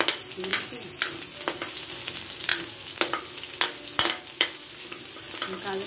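Pork, garlic and freshly added onions sizzling in hot oil in a metal wok, with a steady hiss. A metal spatula scrapes and clanks against the wok as the food is stirred, giving a dozen or so sharp, irregular strikes.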